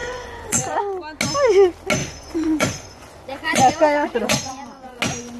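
Machete chopping into a fallen pine log to cut out its resin-soaked ocote heartwood: sharp blows at a steady pace, about three every two seconds.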